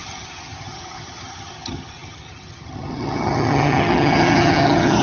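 A motor vehicle's engine grows loud about two and a half seconds in and stays loud as it passes close by, after a stretch of quieter road noise.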